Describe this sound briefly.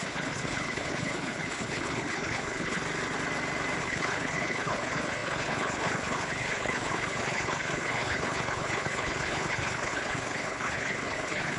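Small stationary engine running steadily, driving a belt-and-pulley groundnut plucking machine.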